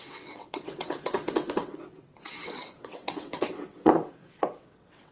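A spatula scraping and clicking against a bowl while thick buttercream icing is stirred, with a few sharp knocks of the utensil on the bowl about four seconds in and again near the end.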